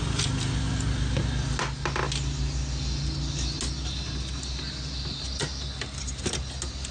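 Scattered sharp clicks and taps of a plastic laptop bottom case and its speaker being handled and pried with a screwdriver, over a steady low background hum.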